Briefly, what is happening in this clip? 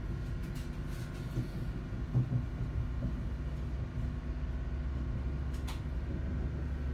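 Steady low rumble of a moving passenger train heard from inside the carriage, with a few sharp clicks and knocks along the way.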